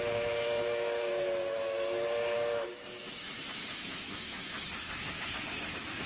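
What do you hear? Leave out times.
NSW 59 class steam locomotive 5917 working hard with a loud hiss of steam.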